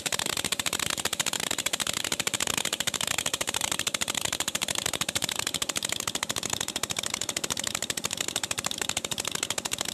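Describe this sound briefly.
A river passenger boat's diesel engine running steadily, with a fast, even knocking beat.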